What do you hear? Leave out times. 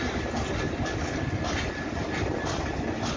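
A loaded freight train of open box wagons rolling slowly past, a steady low rumble from the wheels and running gear.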